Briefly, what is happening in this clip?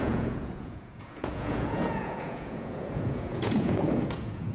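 Skateboard wheels rolling over concrete and ramp surfaces, a steady rough rumble, broken by several sharp clacks of boards hitting the ground.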